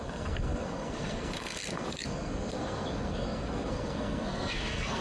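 Wind rumbling on the microphone, with a few short high hissing bursts about one and a half to two seconds in.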